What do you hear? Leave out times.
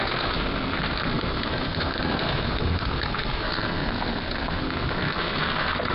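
Mountain bike rolling downhill on a dry dirt and gravel singletrack: its tyres crackle over loose stones, with many quick clicks and rattles from the bike and a steady rushing hiss.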